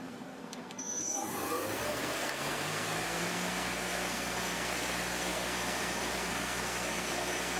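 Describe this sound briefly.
2005 Femco HL-25 CNC turning center's direct-drive spindle and chuck spinning up.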